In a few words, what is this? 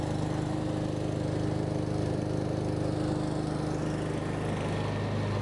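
lawn mower engine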